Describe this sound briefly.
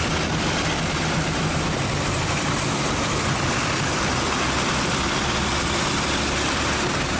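Heavy bus engine droning steadily under load on an uphill climb, heard from close behind and alongside the bus over road and wind noise.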